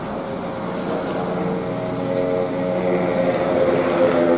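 Diesel engine of a large coach bus running as the bus pulls in close. A steady drone grows louder from about two seconds in.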